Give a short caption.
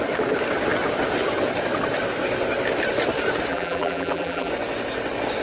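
Quad bike engine running while riding along a rough dirt track.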